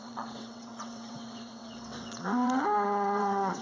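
A single moo from one of the cattle, about two and a half seconds in. It lasts about a second and a half, sliding up in pitch at the start and then holding steady.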